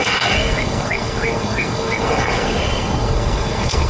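A bird in the background calls a short chirp about six times, roughly three a second, over a faint steady hum. Small handling noises come at the start, and a sharp click comes near the end.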